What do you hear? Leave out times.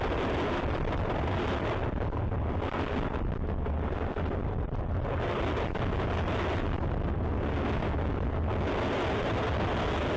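Freight train cars passing at close range: a loud, steady rumble and rush of wheels on rail, with wind from the passing cars buffeting the microphone.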